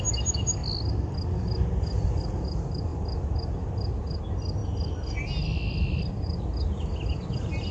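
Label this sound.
birds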